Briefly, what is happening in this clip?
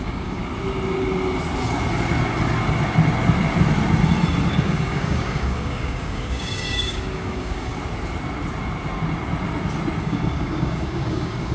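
City trams running.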